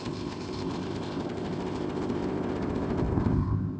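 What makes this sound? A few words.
car engine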